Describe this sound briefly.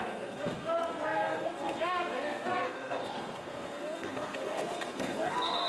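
Several people shouting and calling out in raised, high-pitched voices over a steady background of crowd noise.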